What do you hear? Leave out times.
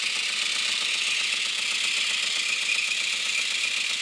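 16mm-scale live-steam Baldwin 2-6-0 Mogul running free on a bench test on steam from a stationary boiler: a steady hiss of steam with the drivers and valve gear running fast.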